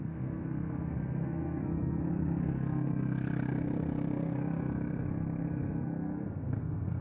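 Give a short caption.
Rolling thunder from a nearby thunderstorm.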